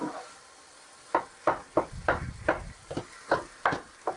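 A cooking utensil chopping and breaking up ground chicken in a frying pan, knocking against the pan in a run of sharp strokes about three a second from about a second in, over a faint sizzle of the meat frying.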